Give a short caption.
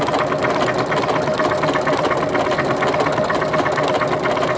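Janome MC9000 computerized sewing machine sewing steadily at speed, a fast even run of needle strokes over a steady motor hum. It is sewing a wide Greek key decorative stitch with a satin-stitch foot.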